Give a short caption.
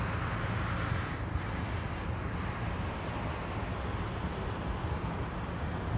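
Airbus A320-family airliner's jet engines running at takeoff thrust during the takeoff roll, a steady rushing noise, with wind buffeting the microphone.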